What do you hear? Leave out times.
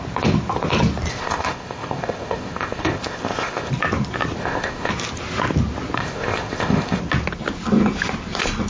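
Husky gnawing a split antler chew: irregular sharp clicks and crunches of teeth biting and scraping on hard antler.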